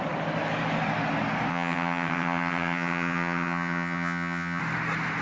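Steady, continuous hiss of distant highway traffic, with a faint low steady hum beneath it.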